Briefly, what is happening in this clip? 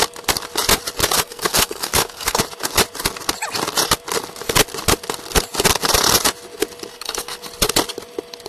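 Hard plastic clamshell packaging being cut and pried open with a knife, played sped up: a dense, irregular run of cracks, snaps and crinkles, over a faint steady hum.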